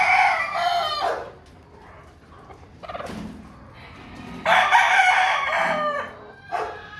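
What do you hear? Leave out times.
Gamecock roosters crowing in turn.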